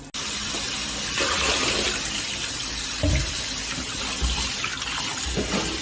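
Kitchen tap running steadily onto parboiled beef brisket in a stainless steel bowl as it is rinsed by hand to wash off the scum from blanching. A single dull knock sounds about three seconds in.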